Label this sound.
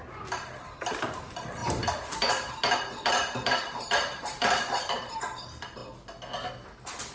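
utensil on bowl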